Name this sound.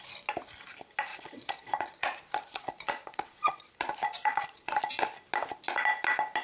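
rice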